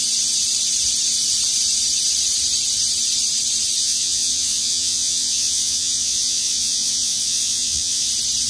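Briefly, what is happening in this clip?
Steady, high-pitched chorus of summer insects buzzing without a break, with low rumbling wind on the microphone beneath it.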